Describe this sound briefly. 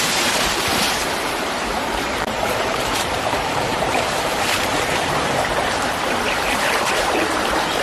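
Steady rushing noise like running water.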